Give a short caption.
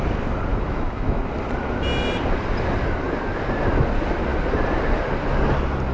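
Motorcycle on the move in traffic, heard from the rider's camera: a steady rush of wind on the microphone mixed with engine and road noise.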